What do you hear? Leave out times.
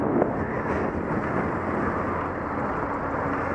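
Wind buffeting the microphone of a moving onboard camera, a rough steady rush with street traffic underneath.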